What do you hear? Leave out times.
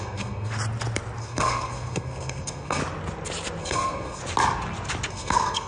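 Pickleball rally.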